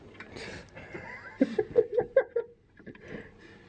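A man laughing: breathy at first, then a quick run of about six short 'ha' pulses about one and a half seconds in, stopping after about a second.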